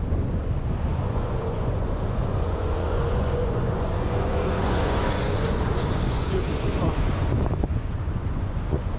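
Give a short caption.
Wind buffeting a bike-mounted camera's microphone while riding in traffic, a steady rumble throughout.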